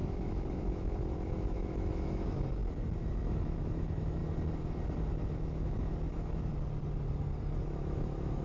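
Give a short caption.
Yamaha R15's single-cylinder engine running steadily while the bike is ridden, its pitch shifting slightly a few times, over a heavy low wind rumble on the bike-mounted microphone.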